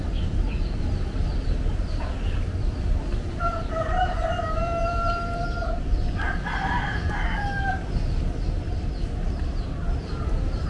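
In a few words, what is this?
rooster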